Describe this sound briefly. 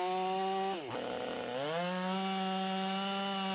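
Stihl MS 500i fuel-injected two-stroke chainsaw cutting thin rounds off a cherry log. It is held at full throttle through about five cuts, with the engine dropping back and revving up again between each one.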